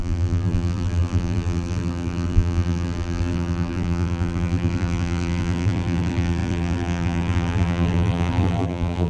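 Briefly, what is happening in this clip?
A boat's engine running steadily while under way, a constant low hum over the rush of wind and water.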